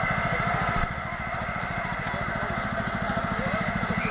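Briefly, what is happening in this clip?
Miniature steam locomotive standing with steam up: a steady running noise with a fast, even low flutter.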